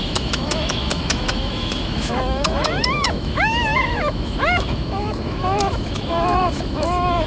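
Newborn puppies squealing and whimpering in a string of short rising-and-falling cries, starting about two and a half seconds in. Sharp faint clicks come before and under the first cries.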